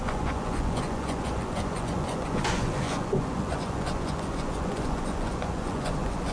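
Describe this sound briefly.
Fountain pen nib scratching on paper in short, irregular strokes while handwriting, faint and close.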